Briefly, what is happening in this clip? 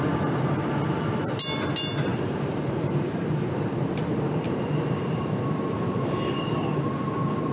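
CSX freight train rolling across a steel bridge overhead: a steady rumble of wheels and cars.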